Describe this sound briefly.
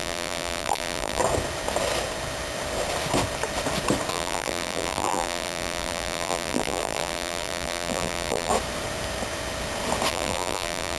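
Handling noise: scattered, irregular clicks and knocks over a steady mid-pitched hum.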